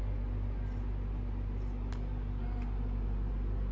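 Steady low machine hum with a constant tone, heard inside an enclosed Ferris-wheel gondola. A single sharp click comes about two seconds in.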